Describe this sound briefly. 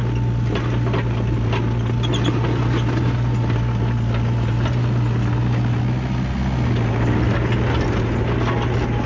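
Kubota KX121-3 mini excavator's diesel engine running steadily under load as its dozer blade pushes and scrapes wet dirt and gravel.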